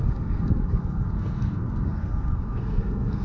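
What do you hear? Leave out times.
Steady low rumble of wind buffeting the microphone on an open boat, with a few brief clicks and handling knocks.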